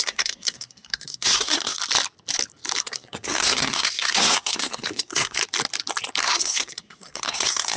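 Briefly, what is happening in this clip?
A foil trading-card pack wrapper being torn open and crinkled by hand, in several irregular spells of crackling rustle.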